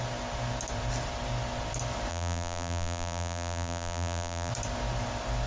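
Computer mouse clicking four times, a second or more apart, each a quick double tick of the button pressed and released, over a faint steady hum.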